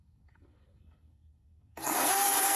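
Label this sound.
chainsaw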